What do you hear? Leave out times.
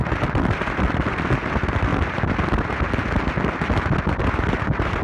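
Loud wind buffeting a phone microphone: a continuous rough rumble that does not let up.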